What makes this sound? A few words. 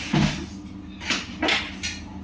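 kitchen items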